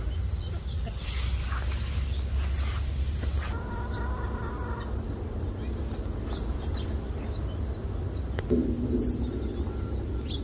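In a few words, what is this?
crickets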